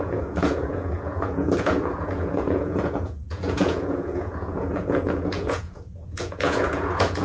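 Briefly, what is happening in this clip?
A plastic ball rolling and rattling around the track of a Turbo Scratcher cat toy, batted again and again by a cat's paw.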